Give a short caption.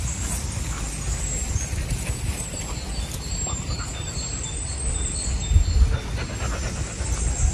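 Czechoslovakian wolfdog panting, with faint, short high chirps above it.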